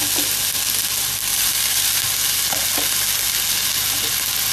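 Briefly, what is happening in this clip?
Oil sizzling steadily in a nonstick frying pan under a tempering of onion, green chilli and curry leaves as grated boiled potato is dropped in, with a few light ticks.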